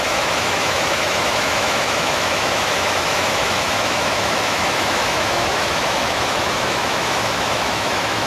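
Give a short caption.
Floodwater of the Los Angeles River rushing and churning through its concrete channel, a steady, unbroken roar of water.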